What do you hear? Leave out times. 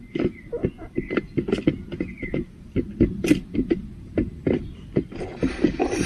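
Hens pecking close to the camera.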